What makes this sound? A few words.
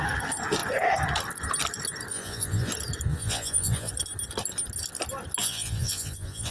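footsteps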